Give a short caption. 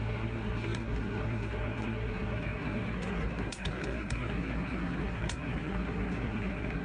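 A research boat's engine running steadily, a low even drone with a constant pitch.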